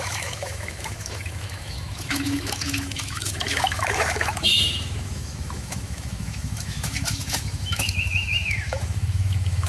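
Water trickling and dripping from a bamboo fish trap as it is shaken out over an aluminium pot, with light knocks and clicks as the shrimp and small fish drop in.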